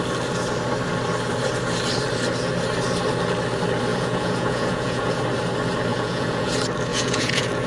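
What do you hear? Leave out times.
Drill press motor running steadily, spinning an engine valve while sandpaper is held against the valve head.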